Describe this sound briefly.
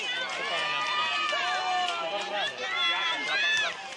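Volleyball spectators shouting and yelling over one another, many voices at once.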